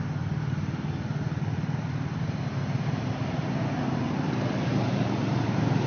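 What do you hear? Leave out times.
Steady low rumble of a motor vehicle engine, growing gradually louder.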